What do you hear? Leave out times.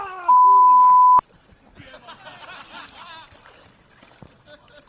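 A man gasping and panting hard from the shock of icy water.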